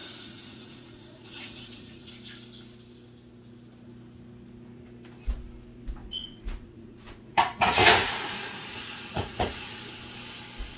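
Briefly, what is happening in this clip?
Dal being chunked.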